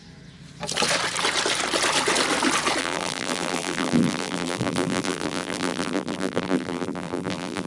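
A hand churns and splashes water in a basin, whipping it into foam: wet sloshing and fizzing bubbles that start about half a second in, with one low thump about three and a half seconds in.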